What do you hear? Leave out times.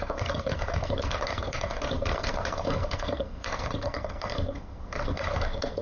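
Continuous typing on a Norbauer Norbaforce Mk. III Topre keyboard with stock 45 g Topre domes, Krytox-lubed sliders, Deskeys #3 silencing rings and a wool dampener inside. The keystrokes come in a dense, steady stream.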